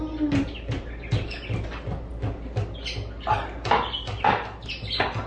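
People drinking from glasses, with gulps, breathy sighs and a few light clinks of glass on the stone counter. A brief held hum sounds at the start.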